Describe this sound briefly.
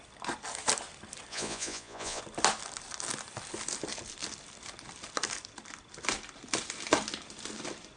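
Clear plastic shrink wrap being torn and peeled off a booster box of trading cards, in irregular crinkling crackles.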